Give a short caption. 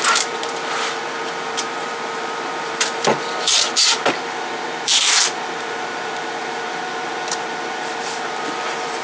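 A CB radio being handled and moved on a workbench: a few short knocks, clicks and brief rustling scrapes over a steady background hum with faint steady tones.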